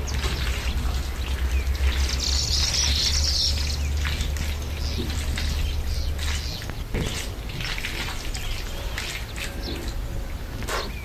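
Wooden spoon stirring pasta and meat sauce in a frying pan: soft scraping and clicking against the pan, over a steady low hum that stops about six and a half seconds in. A brief louder knock comes about seven seconds in.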